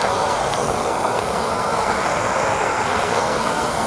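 Butane torch lighter's jet flame hissing steadily.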